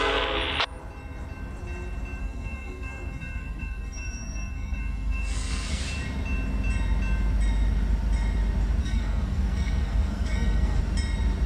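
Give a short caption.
Five-chime Nathan P5 air horn on a Norfolk Southern AC44C6M diesel locomotive sounding the long, long, short, long grade-crossing signal.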